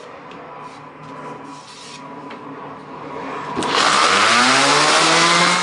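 Electric sander switched on about three and a half seconds in, its motor whine rising as it spins up under a loud sanding hiss, sanding the wooden picture frame smooth.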